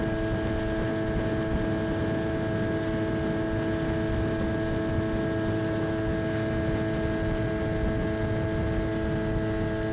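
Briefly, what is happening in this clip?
1990 Mercury 25 hp outboard motor running steadily at cruising throttle, a constant hum with several fixed tones, pushing a small aluminium boat along.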